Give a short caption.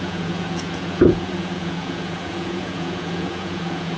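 Steady low mechanical hum in a small room, broken by two short knocks.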